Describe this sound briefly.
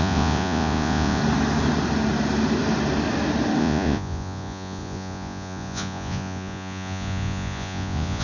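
JCB backhoe loader's diesel engine working under load as the front bucket pushes and lifts dirt; the engine speed rises and falls several times.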